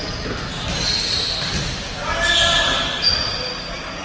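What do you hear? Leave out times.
Futsal being played on a hardwood court in a large hall: the ball thudding off feet and the wooden floor, shoes squeaking in short chirps, and players' shouts, all echoing in the hall.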